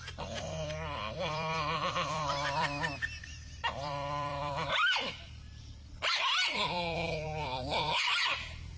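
Dogs growling in long, wavering growls that rise several times into short sharp barks.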